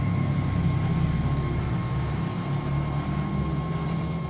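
Electric welding on a car's exhaust muffler joint: a steady crackling buzz from the arc over a constant low hum.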